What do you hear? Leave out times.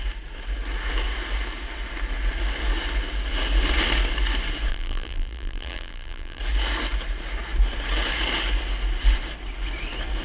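Wind buffeting a GoPro action camera's microphone while skiing fast down a groomed snow slope, with the hiss and scrape of edges sliding over packed snow, swelling and fading with the turns.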